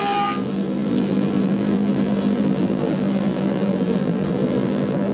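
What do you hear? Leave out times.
Woodmaster 725 planer with a helical cutterhead running with a steady hum.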